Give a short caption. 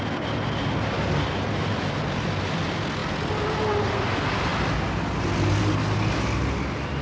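Steady road traffic noise, with engines running and vehicles passing.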